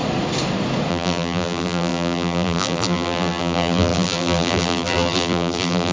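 Electric train heard from inside a passenger car as it pulls out of a station: a steady running rumble with irregular clicks from the wheels and track, growing slightly louder about three and a half seconds in as it gathers speed.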